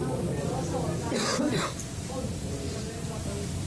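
A person coughs twice in quick succession, a little over a second in, against faint low talk.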